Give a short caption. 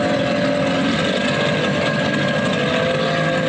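Several racing outboard motors on small speedboats running at once while crews hold the boats, their engine notes overlapping.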